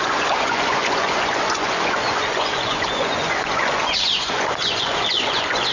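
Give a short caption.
Water in a shallow tank splashing and trickling as hands move through it: a steady watery hiss with a few brief splashes.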